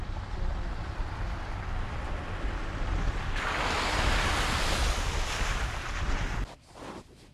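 Wind buffeting the microphone of a camera mounted outside a pickup truck driving slowly on a dirt road, over a low rumble. The wind rush swells loudest in the second half, then cuts off suddenly about seven seconds in.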